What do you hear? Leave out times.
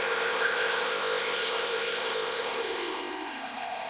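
Electric drill spinning a coin ring on a rubber drum mandrel at a steady whine, with steel wool rubbing against the ring.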